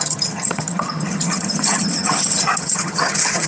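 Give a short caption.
Dogs scrambling after thrown tennis balls on a hard court.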